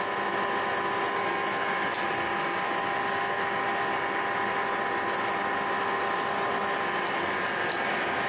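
Steady machinery hum made up of several constant tones over a haze, with a few faint short clicks from handling the metal hose coupling.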